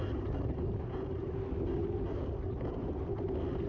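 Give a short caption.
Heavy wind buffeting the microphone of a camera mounted on a Waszp foiling dinghy under sail, with water spray rushing past. A steady, wavering hum runs underneath.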